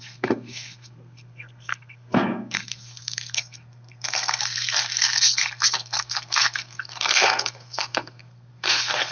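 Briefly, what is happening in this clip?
Shiny foil wrappers of Upper Deck hockey card packs crinkling and tearing as packs are opened by hand, with cards clicking and tapping on the desk.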